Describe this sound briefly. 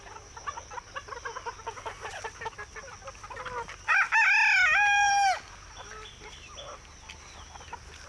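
A flock of free-range desi chickens clucking and chattering.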